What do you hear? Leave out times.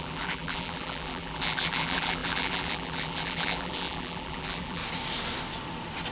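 Thick felt-tip marker stroking across a large paper pad in many short scratchy strokes as solid black areas are filled in.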